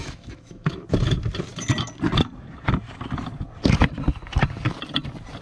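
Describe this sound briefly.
Irregular knocks, scrapes and rustling of a person in a protective suit crawling through a cramped attic, bumping against wooden joists and brushing glass-wool insulation, with carried gear clattering.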